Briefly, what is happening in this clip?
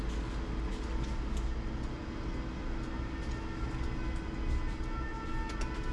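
IMC Hess lighTram 19 DC trolleybus heard from the driver's cab while under way: a steady electric drive hum over a continuous low road rumble.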